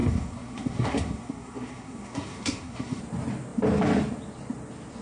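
A few dull knocks and thumps, the loudest a close pair about four seconds in.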